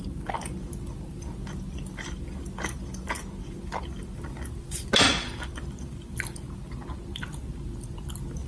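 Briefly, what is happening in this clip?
Close-miked chewing and biting of grilled chicken satay pulled off bamboo skewers, with small wet mouth clicks throughout. A few sharp louder clicks stand out.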